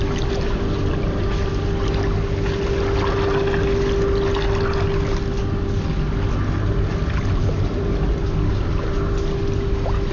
Plänterwald, Berlin, Germany - where water can smoothly overflow
river Spree and her free flowing waves over concrete surface, cement factory working, wind in high trees
Sonopoetic paths Berlin